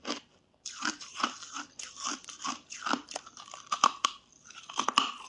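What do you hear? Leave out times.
Close-up crunching of hard, frost-coated ice being bitten and chewed: a dense run of sharp cracks and crunches, broken by a few short pauses between bites.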